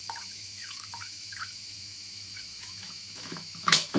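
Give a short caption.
Bottled water poured in a thin stream into a stainless steel saucepan, with faint splashing and dripping.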